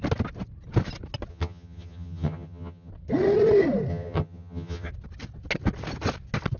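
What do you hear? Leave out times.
Loose scrap metal parts being handled and sorted in plastic totes: irregular clinks, clatters and scrapes of metal pieces knocking together and sliding against each other.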